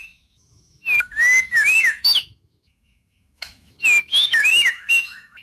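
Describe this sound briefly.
White-rumped shama (murai batu) singing.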